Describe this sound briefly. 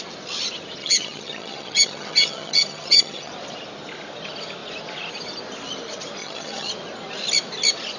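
Many caged budgerigars and lovebirds chirping together.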